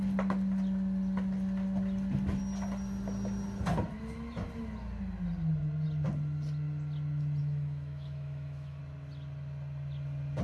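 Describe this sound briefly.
Mack McNeilus rear-loader garbage truck's engine running with a steady drone at raised speed.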